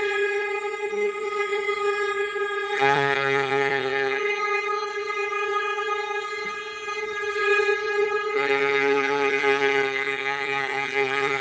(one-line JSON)
{"title": "Ankersmit and Chessex at Tuned City", "date": "2008-07-15 16:19:00", "latitude": "52.48", "longitude": "13.50", "altitude": "39", "timezone": "Europe/Berlin"}